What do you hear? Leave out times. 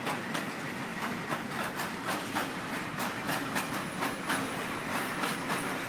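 Freight train of loaded ballast hopper wagons rolling past, with a steady rumble and a dense clatter of wheels over rail joints.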